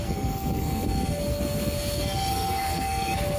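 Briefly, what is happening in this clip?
KRD Bandara BIAS diesel railcar train rolling past with a steady low rumble and a couple of sharp wheel clicks. Over it the level-crossing alarm sounds.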